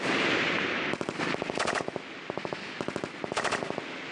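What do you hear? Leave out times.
M249 light machine gun firing 5.56 mm rounds in short automatic bursts of a few shots each, one burst after another, with echo ringing on between bursts.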